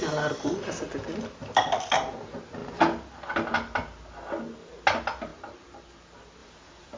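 Clinks and knocks of a small metal tempering pan being set down and shifted on a gas-stove grate, a string of sharp separate strikes that thin out and fade near the end.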